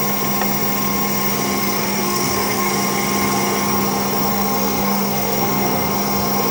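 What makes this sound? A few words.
hub motor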